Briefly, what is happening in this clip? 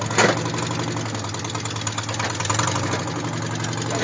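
Engine of a quad-bike-based walking robot running steadily at low speed.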